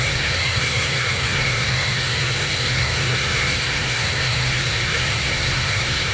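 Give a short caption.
Cirrus SR22's six-cylinder Continental piston engine and propeller running steadily in flight, a constant low drone under a thick rush of wind and airflow noise.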